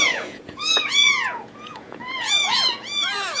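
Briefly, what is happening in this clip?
Several young orphaned kittens meowing over and over, short high cries that rise and fall in pitch, often overlapping one another.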